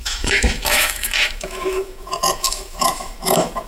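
Fabric scissors cutting through woollen knitted fabric in a series of faint, short snips, the loudest a little past three and a half seconds in.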